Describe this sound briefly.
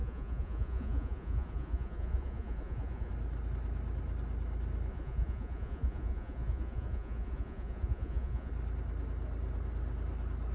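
A route bus's engine and running gear heard from inside the cabin: a steady low drone with road noise and a faint steady whine, unchanging throughout.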